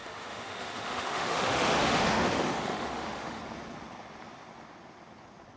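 A vehicle driving past over the dry lakebed. Its noise swells to a peak about one and a half seconds in and then fades away.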